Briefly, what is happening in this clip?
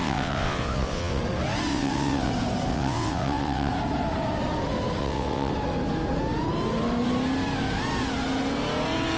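Drift car engine revving hard.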